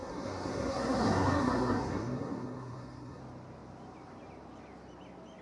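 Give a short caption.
A motor vehicle passing on the road.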